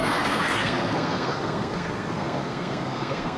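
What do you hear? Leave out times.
Water running along a narrow stone-lined channel.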